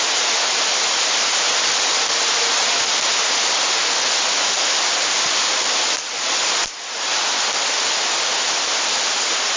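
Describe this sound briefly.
Steady outdoor hiss broken by about five sharp snaps.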